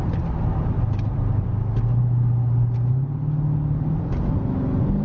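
Dodge Charger SRT Hellcat's supercharged 6.2-litre HEMI V8 heard from inside the cabin, pulling under acceleration in sport mode, its pitch climbing and stepping higher about three seconds in.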